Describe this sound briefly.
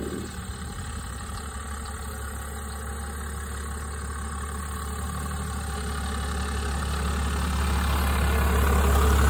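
Diesel engine of a Dodge Ram pickup, the 12-valve Cummins, running with a steady low hum that grows steadily louder as the truck drives closer.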